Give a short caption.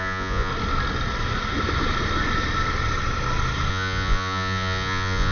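Motorcycle being ridden at steady road speed: engine running under wind rumble on the microphone, with a faint steady whine above it.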